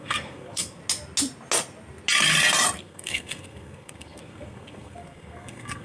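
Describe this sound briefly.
An egg is cracked against a bowl.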